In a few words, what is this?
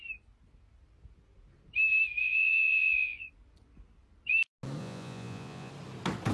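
whistle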